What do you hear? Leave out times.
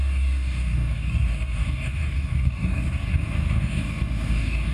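Race car engine at full throttle down a straight, climbing in revs and shifting up a gear.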